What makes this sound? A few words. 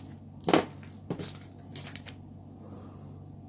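paper packet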